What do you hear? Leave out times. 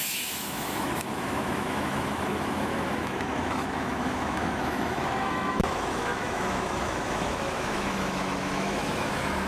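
City diesel buses running in street traffic: a bus engine idles at a stop and pulls away, over a steady background of traffic noise.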